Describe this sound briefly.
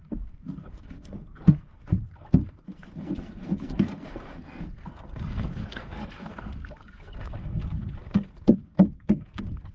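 Machete-style knife chopping fish on a wooden cutting board: scattered sharp knocks.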